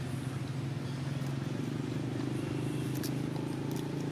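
A motor running steadily with a low hum, growing slightly louder in the second half, with a few faint clicks about three seconds in.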